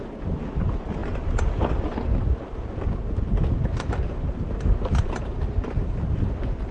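Mountain bike riding over a rough, rutted grass trail, heard from a handlebar-mounted camera: a steady rumble of tyres and wind on the microphone, with a few sharp rattles and knocks as the bike jolts over bumps, about one and a half seconds in and twice more later on.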